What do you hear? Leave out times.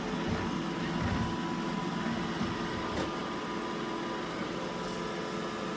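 Roomba robot vacuum running across a tile floor.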